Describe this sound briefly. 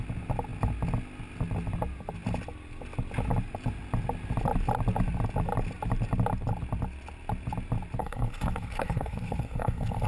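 Wind rush and rattling knocks picked up by a helmet camera on an adventure motorcycle riding over a rocky dirt trail.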